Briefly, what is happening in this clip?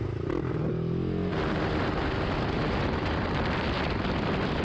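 Yamaha scooter's engine running under way at road speed, with heavy wind buffeting on the microphone.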